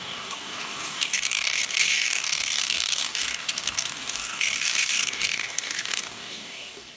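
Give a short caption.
Shark vacuum cleaner running and sucking up coins, beads and grit, which rattle and clatter through the nozzle and hose in a dense crunching stream.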